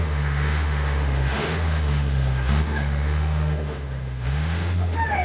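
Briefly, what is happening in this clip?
A Willys-style 4x4 jeep's engine revving up and down over and over as it works through deep mud on an off-road course.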